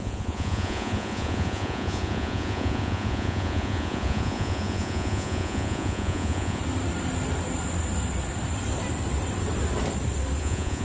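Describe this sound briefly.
Studio-tour tram rolling along, a steady loud low rumble.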